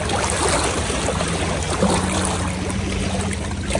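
Lake water lapping and sloshing at the shoreline rocks and around a person wading waist-deep.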